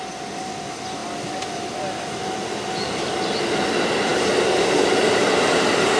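Freight train hauled by a JR Freight EF200 electric locomotive approaching, a rumble of wheels and motors growing steadily louder as it nears.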